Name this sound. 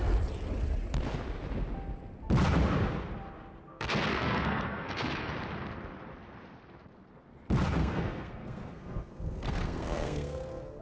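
explosion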